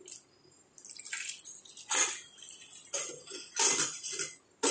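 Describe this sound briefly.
Canned tuna and its brine tipped out of an opened tin into a stainless-steel bowl.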